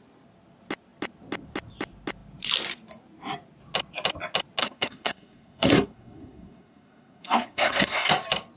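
Kitchen handling sounds: a run of light clicks and taps, a heavier knock about five and a half seconds in, then a short clatter and scrape near the end as toasted bread discs slide off a nonstick pan onto a plate.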